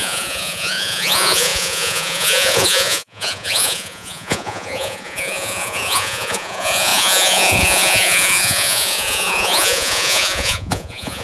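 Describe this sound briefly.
Electric RC cars' motors whining up and down in pitch with the throttle, mixed with tyre squeal on concrete and a few sharp knocks.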